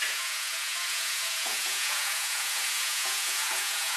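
Chunks of pumpkin, potato and pointed gourd with chickpeas sizzling in hot oil in a nonstick kadai while a spatula stirs and turns them. There is a sharp tap of the spatula on the pan just after the start.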